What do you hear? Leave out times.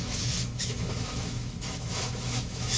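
Rustling and swishing of shiny nylon track pants and jacket as the wearer moves and climbs onto a bed, in irregular bursts, over a steady low hum.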